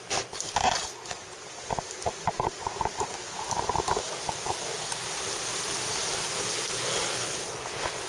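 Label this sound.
rain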